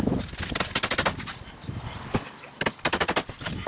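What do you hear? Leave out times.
Claw hammer driving nails through wooden planks, struck in quick runs of blows separated by short pauses.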